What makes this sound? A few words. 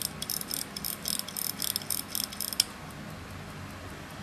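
pocket watch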